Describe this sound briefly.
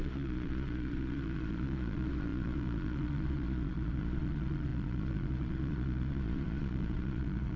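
BMW S 1000 R motorcycle's inline-four engine running steadily under way.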